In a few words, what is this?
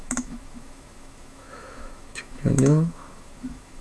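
computer mouse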